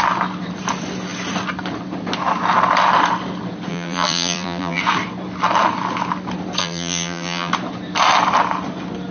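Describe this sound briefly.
Plastic toy excavator bucket scraped and tapped across a hard, dusty floor by hand: a series of short, irregular scrapes with clicks in between, over a steady low hum.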